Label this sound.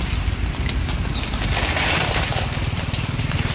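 leaf rustle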